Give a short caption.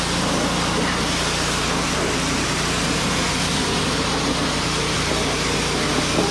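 Gas pressure washer running steadily: its Honda GX200 single-cylinder engine hums under the hiss of the high-pressure water jet blasting a tractor's tire and steel wheel rim.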